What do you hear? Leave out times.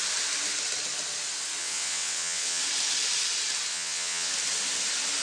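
N-gauge model train running on sectional track: a steady mechanical hiss of the small motor and wheels on the rails.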